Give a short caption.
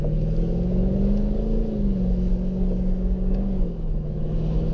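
Mercedes SLK 55 AMG V8 engine under way, heard from inside the car over a steady low road rumble. The engine note climbs several times as the car accelerates and drops back when the throttle eases.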